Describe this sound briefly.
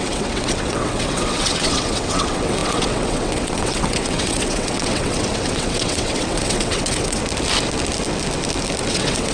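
Freshly lit birch-bark tinder burning under a small stack of pine twigs, with a steady hiss and many small crackles.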